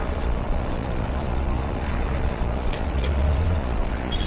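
City street traffic: a steady wash of passing vehicles with a low engine hum from buses or cars. A short high-pitched tone sounds near the end.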